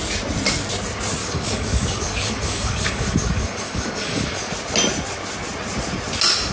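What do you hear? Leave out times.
Scattered metallic clinks and knocks of hand tools and steel engine parts being handled during an engine strip-down.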